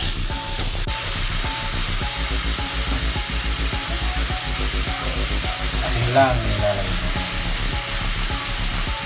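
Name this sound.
frying food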